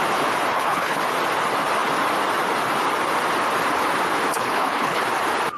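Loud, steady rush of floodwater running in a torrent down a street. It cuts off suddenly near the end, where a siren's wail begins.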